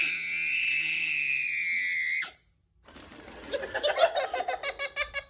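A young child's long, high-pitched scream lasting about two seconds, then a second or so later a run of rapid, pulsing giggles.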